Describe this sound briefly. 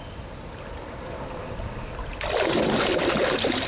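Water splashing and sloshing in three short bursts.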